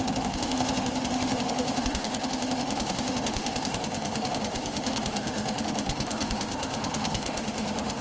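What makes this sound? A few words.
steam engine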